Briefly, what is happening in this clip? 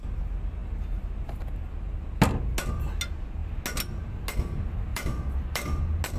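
Ring spanner clinking against the propeller-shaft flange bolts at a truck transmission's output yoke as they are tightened.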